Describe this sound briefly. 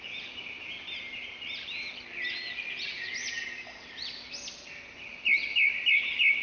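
Several birds chirping and singing.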